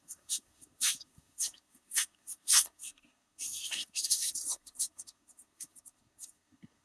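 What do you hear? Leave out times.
Stiff Gypsy Queen baseball cards sliding and flicking against one another as a thick stack is thumbed through by hand, a quick, uneven run of papery swishes and ticks.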